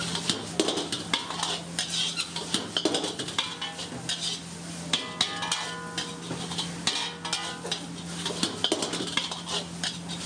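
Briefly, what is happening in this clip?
Steel ladle scraping and clanking against a large wok as hakka noodles are tossed and stir-fried, the hits coming in quick irregular runs, some with a short metallic ring. A steady sizzle and a steady low hum run beneath.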